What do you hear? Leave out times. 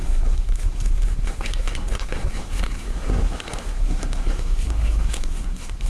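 Light scratching and small clicks of a small paintbrush on wooden craft pieces, with rustles of the pieces being handled on a kraft-paper-covered table. A low steady hum runs underneath.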